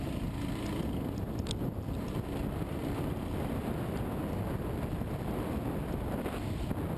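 Dirt bike engine running at speed along a trail, under heavy wind buffeting on the helmet camera's microphone. A couple of sharp clicks come about one and a half seconds in.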